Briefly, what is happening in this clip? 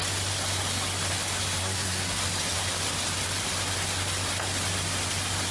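Off-road utility vehicle's engine idling steadily in heavy rain, with rain pattering on the machine throughout.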